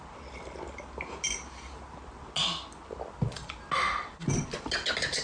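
Ceramic mugs and tableware clinking and knocking on a wooden table, with short sips from the mugs. A sharp knock about two-thirds of the way through is the loudest sound.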